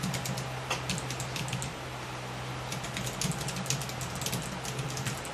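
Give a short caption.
FrogPad one-handed keyboard's keys clicking under quick one-handed typing, in rapid runs of keystrokes broken by short pauses. A low steady hum runs underneath.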